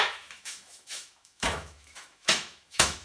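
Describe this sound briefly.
Plywood panels, boxes and parts set down on a wooden workbench: a dozen or so irregular thunks and knocks, some heavy, with plastic wrapping crinkling between them.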